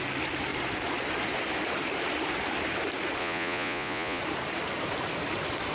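A flood-swollen, muddy hill stream rushing over rocks in heavy rain: a steady rush of water.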